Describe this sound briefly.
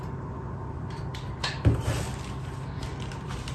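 Small kitchen handling sounds over a steady low hum.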